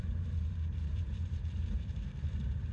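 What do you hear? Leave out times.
BMW R 1200 GS boxer-twin engine running steadily as the motorcycle is ridden, heard up close from a camera mounted on the bike. The engine note shifts pitch a few times as the speed changes.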